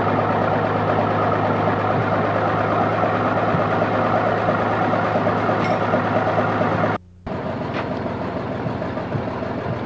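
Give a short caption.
Truck engine idling steadily.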